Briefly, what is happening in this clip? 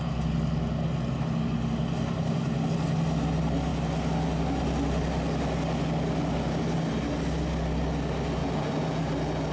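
MÁV M41 'Csörgő' diesel-hydraulic locomotive running with a passenger train past.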